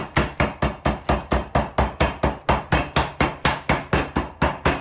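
Wooden rolling pin beating slices of bread through their plastic packet against a granite worktop to flatten them: a steady run of sharp knocks, about four a second.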